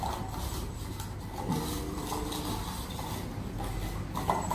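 Beagle puppies eating dry kibble from a steel bowl on the floor: scraping, small clinks and crunching, over a steady low hum.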